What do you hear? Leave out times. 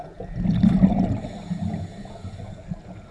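Scuba diver breathing through a regulator underwater.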